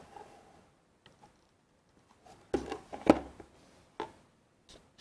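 A small cardboard toy box being handled and slid across a flat surface: scraping rustles with a sharp tap a little past the middle, then a few light knocks near the end.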